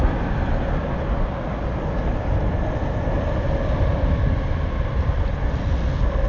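Verreal RS electric skateboard with dual belt-drive motors, riding along asphalt: a steady rumble from the wheels rolling on the road, with a faint even hum from the motors.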